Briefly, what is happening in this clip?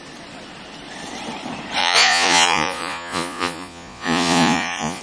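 Large electric radio-controlled car driven hard: the brushless motor whines and rises in pitch.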